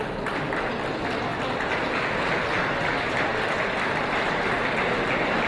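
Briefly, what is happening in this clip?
A large crowd applauding steadily.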